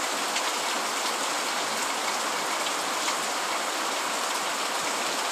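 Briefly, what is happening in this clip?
Steady heavy rain, an even hiss with the odd single drop ticking through.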